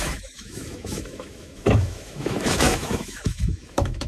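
Hands rummaging through a packed duffel bag: rustling with a few sharp knocks and thumps as things inside are shifted, the loudest about two seconds in. Near the end a flexible plastic cutting mat is pulled out.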